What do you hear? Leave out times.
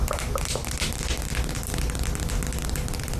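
Sticky lip-gloss mouth sounds close on the microphone: many small, irregular wet clicks and crackles as glossed lips part and press together while gloss is applied.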